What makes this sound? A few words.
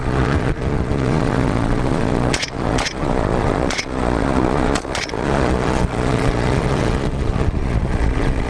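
rifle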